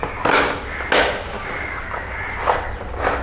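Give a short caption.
Cardboard retail box being handled while its black inner tray is slid out of the sleeve.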